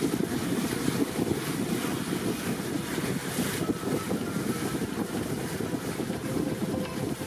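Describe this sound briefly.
Steady wind rushing over the microphone aboard an open-sided boat under way across open water, with the low rumble of the boat's passage.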